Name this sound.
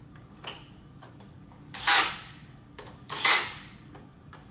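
cordless drill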